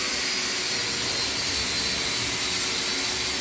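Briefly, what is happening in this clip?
Steady mechanical drone of workshop machinery running, an even whirring noise with faint, constant high whine tones.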